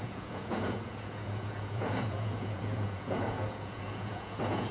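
Marine Liner train running on the rails: a steady low hum with a clack from the rail joints about every second and a quarter.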